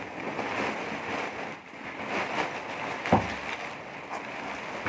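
Large woven plastic sack rustling and crinkling as it is tipped out, with plastic-wrapped parcels sliding and tumbling onto a table. A single thud a little past three seconds in.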